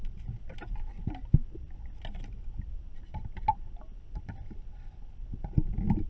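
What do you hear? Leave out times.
Underwater noise picked up by a spearfisher's camera: irregular sharp clicks and knocks.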